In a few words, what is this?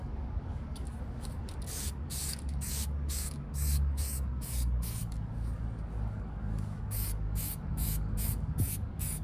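spray can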